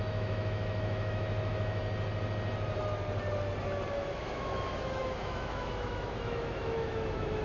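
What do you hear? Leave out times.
Large mining dump truck running hard with a steady mechanical whine and a low hum while its tipping body is held raised.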